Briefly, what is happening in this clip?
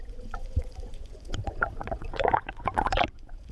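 Underwater water noise, a low rushing and gurgling.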